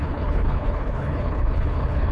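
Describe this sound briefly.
Triumph Tiger 1200 Rally Pro's three-cylinder engine running at a steady cruise, heard from the bike itself with wind and road noise over it.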